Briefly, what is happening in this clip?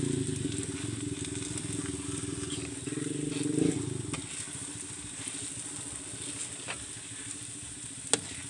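Metal spoon stirring and scraping a thick, sticky sweet corn, coconut milk and brown sugar mixture in a metal wok over a wood fire, with a light sizzle.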